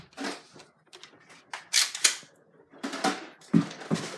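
Irregular clicks and knocks of plastic Nerf blasters being handled as people move about, with two sharp clicks close together about two seconds in.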